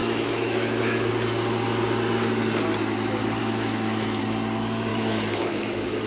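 Corded electric rotary lawn mower running steadily as it cuts long grass, its motor note dropping slightly about five seconds in.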